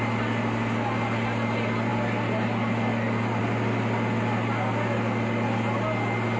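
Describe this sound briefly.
Fire truck engine running steadily to drive its water pump, a constant low drone, with many people talking and calling over it.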